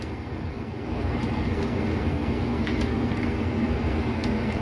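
A few light metallic clicks of a screwdriver prying at the rocker arms and lifters of a Ford 2.3 overhead-cam cylinder head, a pair of them about three seconds in, over a steady background hum.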